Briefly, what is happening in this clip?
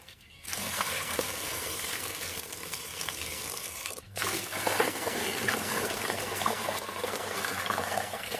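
A stream of water pouring and splashing into a plastic crate of chopped prickly pear cactus pieces, filling it to soak them.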